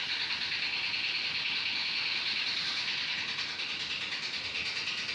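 Motor boat running on the river: a steady rushing hiss with a fast, even throb from its engine.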